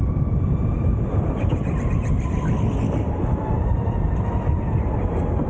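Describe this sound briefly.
Electric Sodi go-kart heard from onboard.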